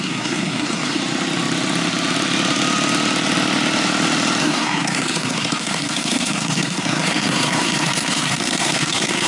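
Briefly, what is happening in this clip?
Straight-piped racing lawn mower engine running as the mower drives along the road.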